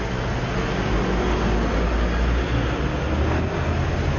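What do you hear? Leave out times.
Street traffic: a motor vehicle's engine running close by as a steady low rumble over general road noise.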